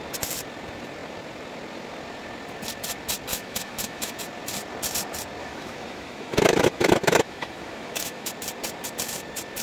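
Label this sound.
welder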